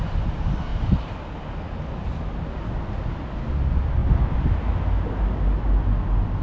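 Wind buffeting the camera microphone outdoors: a steady hiss with a low rumble that grows heavier about halfway through.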